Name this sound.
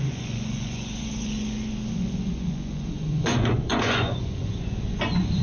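bang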